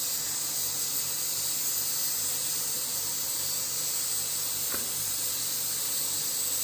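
A steady high-pitched hiss, with one faint click about four and a half seconds in.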